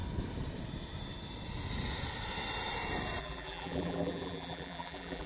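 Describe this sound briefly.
Whistle-modified 70 mm electric ducted fan of an RC Eurofighter park jet whining in flight as the jet passes back and forth, a steady high whistle.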